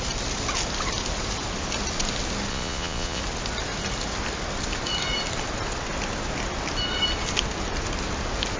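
Wild turkeys giving two short, high calls, one about five seconds in and another about seven seconds in, over scattered faint ticks.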